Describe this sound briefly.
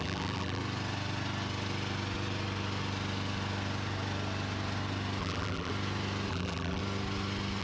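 Sonalika DI 750 III tractor's diesel engine running flat out at a steady, unchanging pitch, labouring under the drag of two disc harrows while its rear wheels spin in the dirt.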